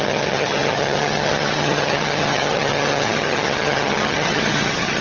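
Preet 2649 mini tractor's three-cylinder diesel engine running steadily as the tractor moves slowly forward.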